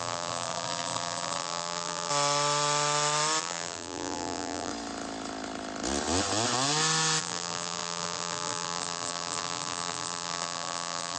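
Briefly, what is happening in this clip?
Mildly ported Homelite Super XL Auto two-stroke chainsaw with a bow bar, running at high revs while cutting through a log.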